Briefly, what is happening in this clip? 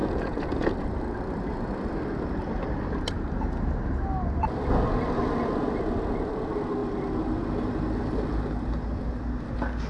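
Steady wind rush and tyre noise from an electric mountain bike ridden along paved city paths.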